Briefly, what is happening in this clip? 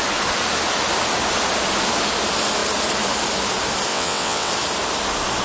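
Steady, even rush of city traffic noise mixed with wind, with no single vehicle or event standing out.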